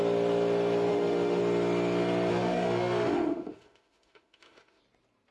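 Stanley air compressor running steadily, its motor hum mixed with a rush of air. It cuts off suddenly about three and a half seconds in, leaving only faint handling clicks.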